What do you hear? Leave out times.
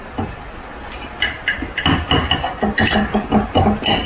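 Metal knife and fork clinking and scraping on a plate while cutting food.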